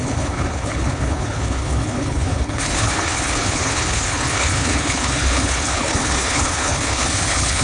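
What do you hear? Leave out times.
Blended shallot, garlic and ginger paste sizzling and bubbling in a little oil in a nonstick wok, over a steady low rumble. The hiss of the frying changes brightness abruptly a few times.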